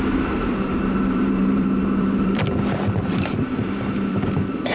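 A steady low hum with a held tone, broken by a patch of crackling knocks about two and a half seconds in and a short burst of hiss about four and a half seconds in.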